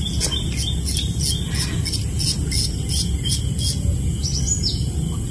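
Small birds chirping in short, repeated high calls, with a few falling notes about four and a half seconds in, over a steady low rumble.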